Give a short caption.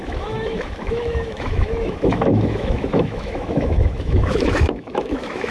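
Water rushing and splashing along the hull of a large paddled canoe, surging with the paddle strokes, with wind buffeting the microphone.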